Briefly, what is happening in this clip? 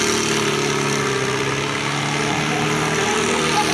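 Ford 5000 tractor's four-cylinder diesel engine running hard under heavy load as it pulls a tractor-pulling sled. It holds a steady note.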